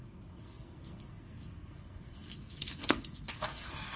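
Several sharp clicks about halfway through, then a short rushing, rustling burst near the end, over a low steady rumble. These are handling noises from magnet-fishing gear, the magnet and rope being worked at the water's edge.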